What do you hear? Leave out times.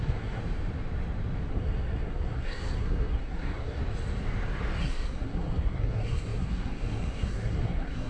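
Steady rumble of a coal train's hopper cars rolling on the rails, heard from inside a car driving alongside, mixed with the car's own road and wind noise.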